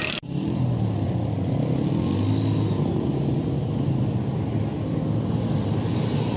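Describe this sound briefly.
Motorcycle and auto-rickshaw engines running in street traffic on a flooded road, with water splashing under the wheels.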